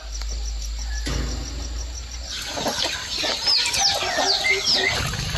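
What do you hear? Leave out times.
Chickens.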